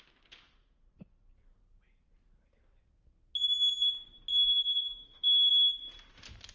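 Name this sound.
smoke alarm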